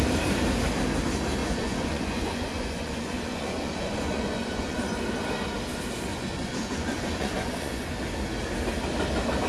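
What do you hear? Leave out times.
Freight cars of a mixed manifest train rolling past at a grade crossing, their steel wheels rumbling and clacking on the rails.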